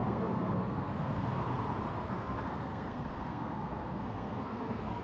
Sound effects > Vehicles
cars passing4
Multiple cars driving on a busy wet asphalt road, 10 to 20 meters away. Recorded in an urban setting in a near-zero temperature, using the default device microphone of a Samsung Galaxy S20+.
car, cars, road, street, traffic